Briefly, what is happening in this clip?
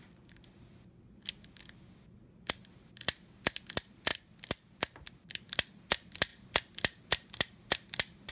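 Smith & Wesson Model 36 Chief's Special snub-nose revolver's action being worked, hammer cocked and released.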